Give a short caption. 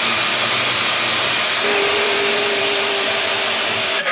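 Metalworking on a small engine block-off plate.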